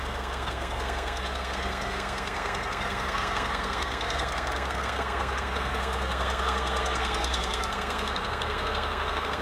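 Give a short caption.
Diesel engine of a small crawler bulldozer running steadily under load as the dozer pushes a heap of wet soil.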